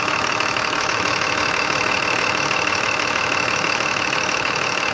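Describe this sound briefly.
Caterpillar 3116 six-cylinder turbo diesel running steadily at idle, heard close at the open engine bay, with a high whine that fades in and out.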